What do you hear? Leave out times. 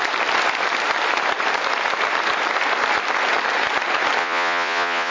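Audience applauding with steady, dense clapping.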